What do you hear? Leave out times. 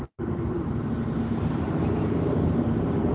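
Steady rumble of a car driving at low speed, heard from inside the cabin: engine hum and tyre noise.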